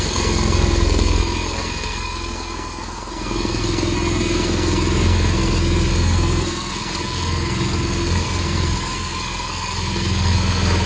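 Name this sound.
motorcycle engine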